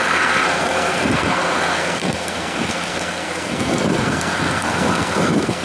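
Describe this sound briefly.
Heavy Kenworth C508 prime mover's diesel engine hauling an oversize load, droning steadily and growing louder as it approaches. Tyres hiss on the wet road.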